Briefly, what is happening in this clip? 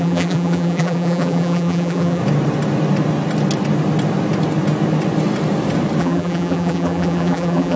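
Steady low hum of a car's engine and road noise heard from inside the cabin while driving slowly, with faint, scattered ticks.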